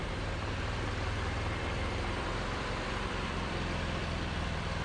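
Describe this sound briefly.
Argo Aurora 8x8 950 amphibious ATV on half tracks driving through mud, its engine running steadily with the revs rising and falling.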